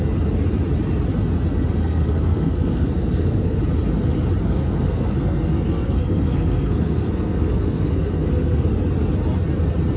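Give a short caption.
Airbus A320 cabin noise on approach: a loud, steady low rumble of the engines and airflow over the fuselage.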